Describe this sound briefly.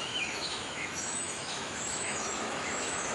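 Street ambience: a steady hiss of traffic.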